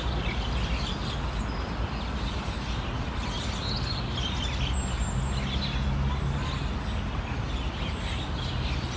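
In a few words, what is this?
bird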